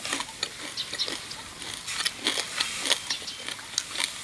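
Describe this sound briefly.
People chewing crunchy fried pork with their mouths open to the microphone: a run of scattered crunches and wet mouth clicks.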